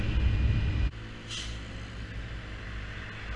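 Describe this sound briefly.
Yamaha Zuma 50cc scooter riding at road speed, a loud low rumble of engine and wind.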